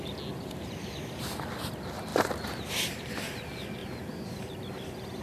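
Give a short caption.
Many distant birds calling in short chirps over a steady low outdoor rumble.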